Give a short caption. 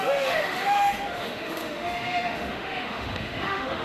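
Several spectators and coaches talking and calling out over one another in a school gym, their voices overlapping throughout.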